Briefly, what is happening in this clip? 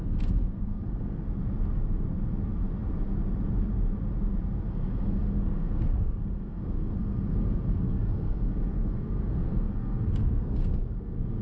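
Nissan X-Trail Hybrid driving, heard from inside the cabin: a steady low rumble of tyre and road noise with a few faint ticks.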